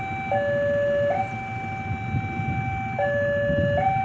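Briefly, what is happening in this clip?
Railway level-crossing warning alarm sounding a repeating two-tone signal.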